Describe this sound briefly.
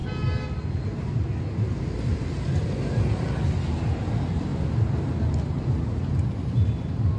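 Steady low rumble of road traffic.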